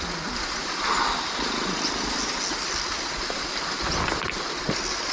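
Riverside ambience: a steady wash of noise with insects buzzing at one constant high pitch, and a couple of sharp clicks a little past the middle.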